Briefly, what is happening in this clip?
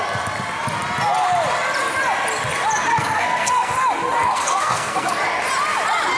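Basketball game on an indoor hardwood court: the ball bouncing and many short, quick sneaker squeaks, with a steady background of spectators' voices.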